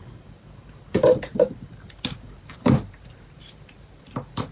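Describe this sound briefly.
Short handling clicks and taps of paper-crafting work: die-cut cardstock pieces being pressed onto a card and a clear acrylic stamping block being handled and set down on the cutting mat. There are about eight light taps.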